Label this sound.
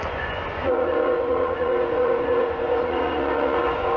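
train horn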